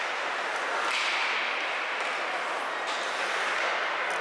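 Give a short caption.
Ice hockey play in a rink: skates scraping the ice under a steady hall noise, with a few sharp cracks of sticks and puck.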